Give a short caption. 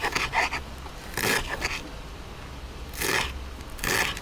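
Kitchen knife chopping fresh dill on a wooden cutting board.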